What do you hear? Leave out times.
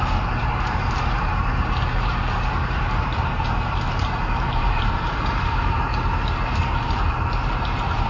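HO scale model freight train rolling past on the layout's track: the steady running noise of the cars' wheels on the rails.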